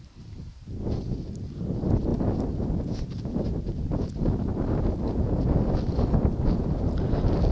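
Wind buffeting a phone's microphone outdoors: an uneven low rumble that builds about half a second in and keeps on, with a few faint scuffs over it.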